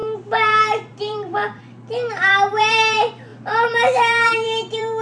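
A young child singing in a high voice: a string of held notes at a fairly steady pitch, each about half a second to a second long, with short breaths between them.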